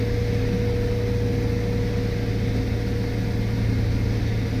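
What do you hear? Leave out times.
Multihog CV sweeper running in sweep mode, heard from inside the cab: a steady drone of the engine and suction fan, with a constant tone over a low hum.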